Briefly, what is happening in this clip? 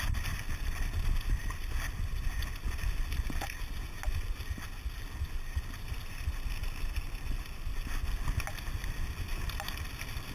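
Mountain bike running fast down a loose stone track: a steady rumble of tyres on gravel with wind buffeting the microphone, broken by sharp knocks and rattles as the bike strikes stones.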